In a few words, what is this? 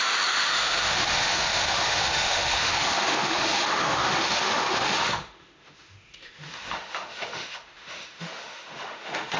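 drill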